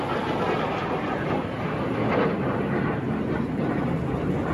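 Jet engine roar of fighter jets flying past overhead, a steady rushing noise that swells slightly about two seconds in.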